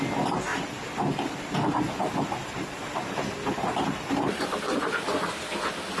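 Fingertips rubbing and patting a thick whipped-soap lather on the face: a run of small, irregular wet squishing and clicking sounds, busier in the second half.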